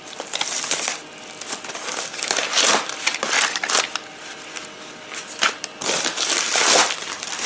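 Packaging being handled and opened by hand: crinkling and rustling in irregular bursts, with a few louder crackles about three and seven seconds in.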